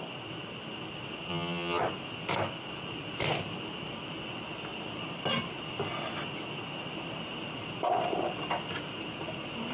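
Cleaver blade knocking on a wooden cutting board while mincing shallots: about five separate sharp chops spaced out rather than a fast rhythm, with a short scrape of the blade across the board about seven and a half seconds in.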